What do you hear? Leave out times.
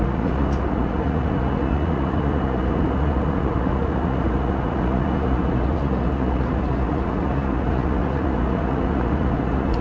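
Airbus A320-200 cabin noise heard at a window seat beside the wing-mounted engine during the climb.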